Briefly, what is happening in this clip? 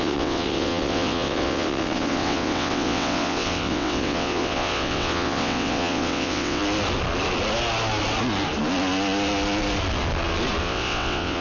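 Dirt bike engine being ridden along a dirt trail.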